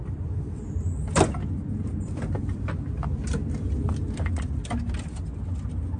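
Metal parts and hand tools clinking and clicking as the top radiator support of a Jeep Grand Cherokee WK2 is worked free, with one sharp knock about a second in and a scatter of small clicks after it, over a steady low rumble.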